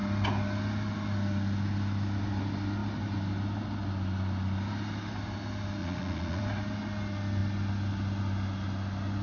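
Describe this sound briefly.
Komatsu crawler excavator's diesel engine running with a steady low hum as the machine travels over the pit floor.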